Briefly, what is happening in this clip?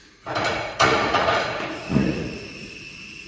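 Kitchen handling sounds while making roti by hand: a few sharp knocks and thuds.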